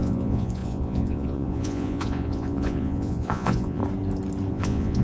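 Pork-rib and daikon broth simmering in a stainless steel pot on an induction hob, with a steady hum under it. A few light clicks of chopsticks against the pot as whole prawns are put into the broth.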